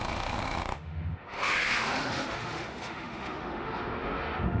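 A fighter jet's cannon burst sounding at the start, echoing off the mountainside, then the jet's engine noise swelling about one and a half seconds in as it pulls away, slowly easing off.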